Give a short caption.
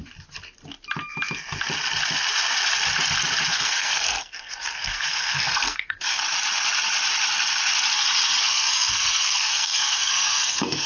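LEGO parts clicking.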